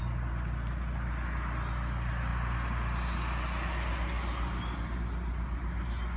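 Street traffic: a passing car's tyre noise swells and fades about one and a half to three and a half seconds in, over a steady low rumble.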